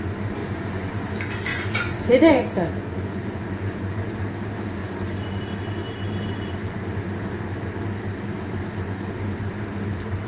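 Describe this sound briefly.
Chicken masala balls deep-frying in hot oil in a kadai: a steady sizzle and bubbling.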